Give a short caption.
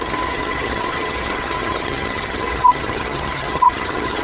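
Old film projector running with a steady clatter and crackle.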